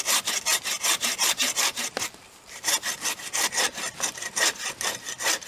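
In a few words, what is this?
bow saw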